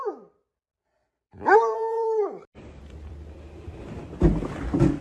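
Hound dog howling: a long, steady howl that breaks off about half a second in, then a second howl lasting about a second that drops away at its end. Then a few soft thumps and rustling.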